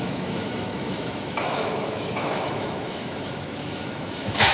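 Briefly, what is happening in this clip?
Pallet-rack upright roll forming machine running: a steady mechanical hum of the forming rollers with a high, steady whine over it, broken by three sharp metallic bangs.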